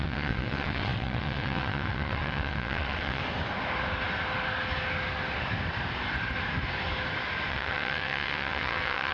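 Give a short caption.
Bombardier Global 5000's two rear-mounted Rolls-Royce BR710 turbofans running at low taxi power.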